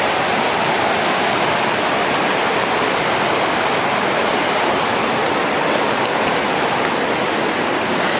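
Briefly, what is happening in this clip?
White-water river cascading over rocks, a steady rushing of rapids.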